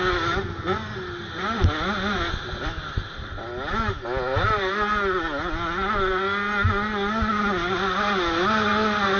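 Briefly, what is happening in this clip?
KTM 85 SX dirt bike's two-stroke single-cylinder engine revving hard under riding, its pitch rising and falling constantly with throttle and gear changes. Several sharp knocks cut in along the way.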